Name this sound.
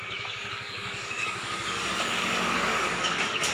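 vehicle engine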